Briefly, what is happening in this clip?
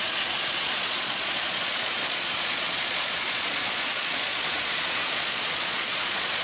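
Small mountain waterfall spilling over sloping rock ledges.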